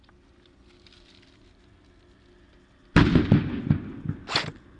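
A sudden burst of loud bangs and pops about three seconds in, several strikes in quick succession, then one more sharp crack about a second and a half later, over a faint outdoor background.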